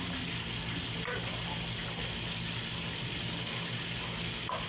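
Tomato and egg sauce simmering in a granite-coated pot, a steady hiss of bubbling liquid over a low hum, as a spatula stirs it. The spatula knocks against the pot twice, about a second in and near the end.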